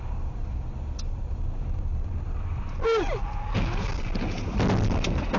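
Steady low road and engine rumble inside a car, picked up by a dashcam. From about three seconds in come loud bangs and crunching, loudest near the end: a collision among the cars just ahead.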